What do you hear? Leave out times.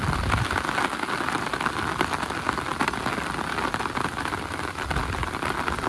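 Steady heavy rain falling on an umbrella, with a few dull low thumps spaced through it.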